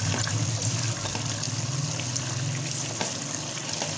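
Steady rushing hiss of a pot of chicken and potato curry simmering on a gas stove, with a few soft knocks as handfuls of raw cauliflower florets are dropped in.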